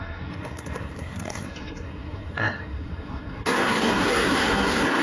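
A sharp click, then about a second later a mixer grinder starts suddenly and runs steadily and loudly, grinding wet coconut masala with a little added water into a fine paste.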